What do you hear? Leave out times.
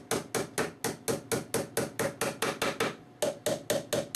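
Hammer tapping small nails into the sides of a glued wooden box.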